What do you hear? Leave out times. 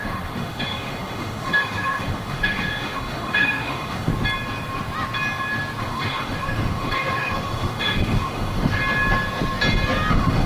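Pere Marquette 1225, a Lima 2-8-4 steam locomotive, approaching with its train.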